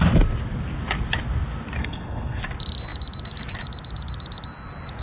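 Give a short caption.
Laser grade-rod receiver beeping at a single high pitch.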